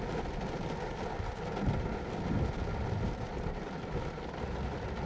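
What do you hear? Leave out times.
Steady low rumble and hiss of vehicle noise heard inside a stopped car's cabin, with no distinct events.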